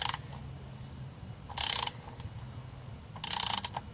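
Ratchet wrench clicking in three short bursts, each back-swing of the handle ratcheting the pawl, as the oil filter housing cap is snugged down a little at a time.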